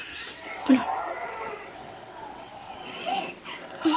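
A young girl's voice making drawn-out, wordless sounds, with a short loud squeal rising in pitch about a second in.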